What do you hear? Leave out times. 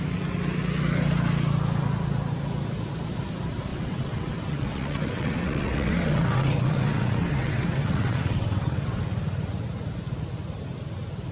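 Road vehicles passing, their engine hum and tyre noise swelling and fading.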